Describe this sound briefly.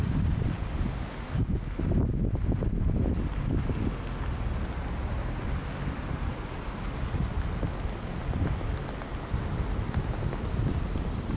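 Wind buffeting the microphone in gusts over the steady noise of street traffic below.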